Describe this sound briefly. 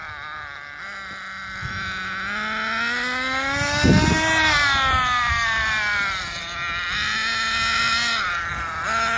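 Small two-stroke nitro glow engine of a Thunder Tiger Tomahawk 1/10 on-road RC car, buzzing as it revs up and down with the car's runs.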